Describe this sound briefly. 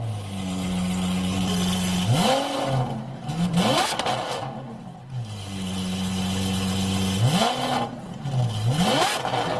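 Lamborghini Aventador SVJ's V12 idling steadily, revved repeatedly in quick throttle blips.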